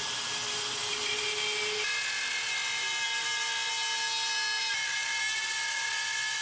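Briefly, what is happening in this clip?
Small electric angle grinder cutting into a wall corner and its steel corner bead: a steady high whine whose pitch sags and recovers as the disc bites. The sound breaks off and resumes abruptly several times.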